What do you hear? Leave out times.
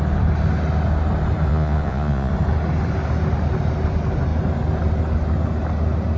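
Takeuchi TB260 mini excavator's diesel engine running steadily as the machine works, with a few light clicks and knocks.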